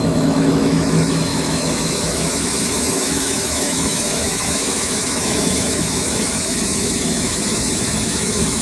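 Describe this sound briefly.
SLA-series kraft paper slitter rewinder running, a steady mechanical whir and hiss.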